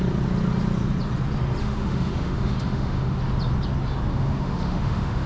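Outdoor ambience: a steady low traffic rumble that eases off near the end, with short high chirps of birds scattered through.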